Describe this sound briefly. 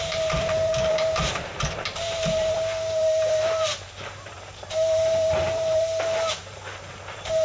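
C58 steam locomotive rolling slowly with its cylinder drain cocks open.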